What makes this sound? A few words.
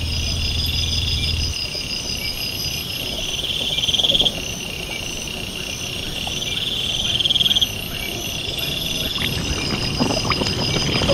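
insects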